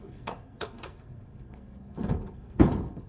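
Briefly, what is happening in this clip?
Empty IBC tote, a plastic tank in a steel cage, being tipped onto its side on concrete: a few scattered knocks and scrapes.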